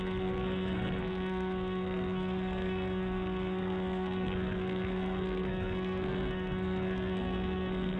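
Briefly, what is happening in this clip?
Multiplex Easystar RC plane's electric motor and pusher propeller, recorded on board, running loud and steady as a buzzing hum over a rush of air.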